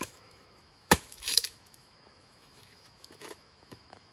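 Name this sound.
hatchet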